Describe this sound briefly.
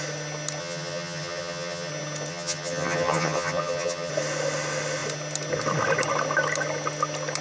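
Scuba diver breathing on a regulator underwater.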